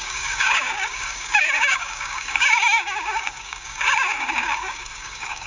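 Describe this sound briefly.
Tinny, high-pitched recorded voice from a vintage talking doll's wind-up miniature record-player voice box, wavering in pitch over a steady surface hiss.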